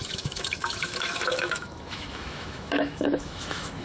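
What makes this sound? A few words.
water pouring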